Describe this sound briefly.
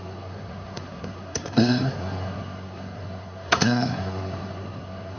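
Steady electrical hum of room tone.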